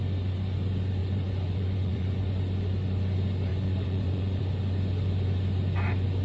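Cessna 208 Caravan's PT6A turboprop engine and propeller, heard inside the cockpit in cruise flight: a loud, steady drone with no change in pitch. A short higher blip comes about five and a half seconds in.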